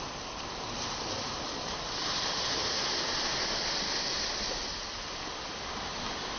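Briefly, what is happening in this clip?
Ocean surf breaking on a sandy beach.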